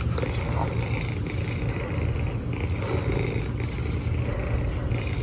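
Domestic cat purring steadily as it is stroked, a low, even rumble.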